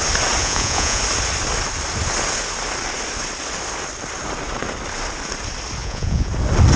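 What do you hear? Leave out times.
Skis hissing and scraping over firm snow on a downhill run, with wind buffeting the camera microphone.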